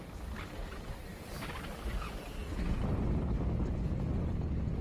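Wind buffeting the microphone, a heavy rumble that grows louder about three seconds in.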